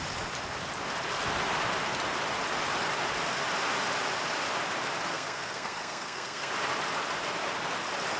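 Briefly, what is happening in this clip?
Heavy downpour: a steady, loud hiss of rain pouring onto the platform and tracks, swelling in strength a few times.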